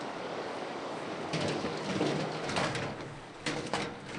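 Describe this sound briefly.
A garden cart with a plastic tray pulled over rocky, grassy ground: a steady rolling noise.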